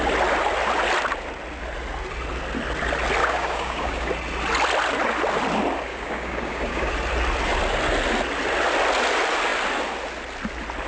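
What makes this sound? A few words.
ocean waves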